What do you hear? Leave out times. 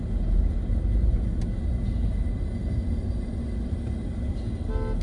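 Steady engine and tyre rumble of a car in motion, heard from inside the cabin.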